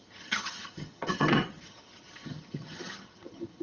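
Carved wooden spoon knocking against a wooden carving jig as it is handled and set down into it, wood on wood: a couple of sharp knocks about half a second in, a louder clatter around one and a half seconds in, then lighter taps.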